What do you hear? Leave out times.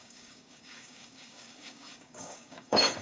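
Kitchen clatter of bowls and utensils being handled while bread dough is worked: scattered knocks and clinks.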